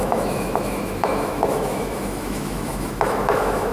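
Chalk writing on a chalkboard: faint scratching broken by sharp, irregular taps as the chalk strikes the board, four in the first second and a half, then a lull, then a few more near the end.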